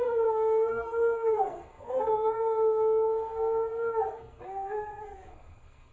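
Dog howling: two long, steady howls that each drop in pitch at the end, then a shorter, lower one. The owner takes the howling for sadness.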